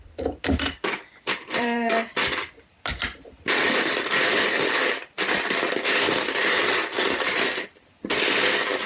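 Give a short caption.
Loose plastic LEGO bricks clattering and rattling as a hand rummages through a plastic bin of pieces, in several long bouts with short pauses between.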